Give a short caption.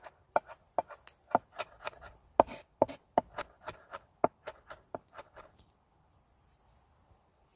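A knife chopping on a wooden cutting board.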